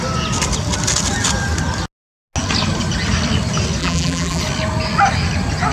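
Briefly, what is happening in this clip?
Outdoor ambience of birds chirping and calling.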